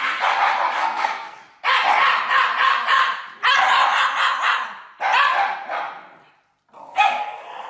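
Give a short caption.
Shiba Inu dogs howling with their heads thrown back: a run of about seven harsh, loud calls, each starting sharply and fading away, with short breaks between them.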